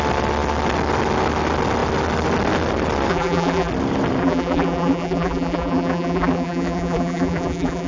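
Kawasaki Ninja 250 FI's parallel-twin engine running through an Akrapovic aftermarket exhaust while riding, heard close to the muffler over a steady low rumble. The engine note holds its pitch, drops about three and a half seconds in, falls a little further and settles lower near the end.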